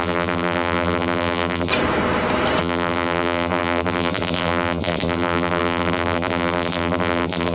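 Tarot cards being handled and turned over one at a time: scattered light clicks and snaps of card against card over a steady low background hum.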